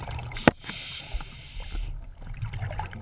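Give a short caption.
Underwater sound of scuba diving.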